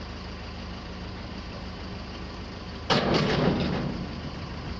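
Net-washing drum machine running with a steady motor hum. About three seconds in, a sudden loud noise lasting about a second and then fading, as the slatted drum cage lifts open.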